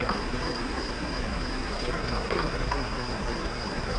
Menashe Ben Israel St, Jerusalem, Israel - Old Graveyard in Jerusalem
Old Graveyard in Jerusalem, Evening time